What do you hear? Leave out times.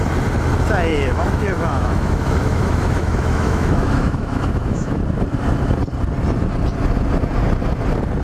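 Yamaha XT 660Z Ténéré's 660 cc single-cylinder engine cruising at highway speed under steady wind and road noise.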